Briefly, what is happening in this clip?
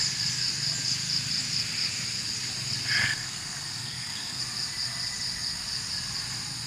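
Evening insect chorus: a steady, high-pitched pulsing trill of crickets.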